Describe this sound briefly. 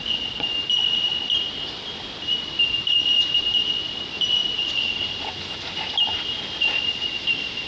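Chorus of bell miners (Australian bellbirds): many overlapping high, bell-like 'tink' notes on nearly one pitch, repeated without pause.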